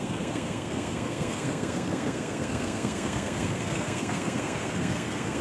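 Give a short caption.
Hot lahar, a steaming flow of volcanic mud and water, rushing steadily over rocks in a river channel.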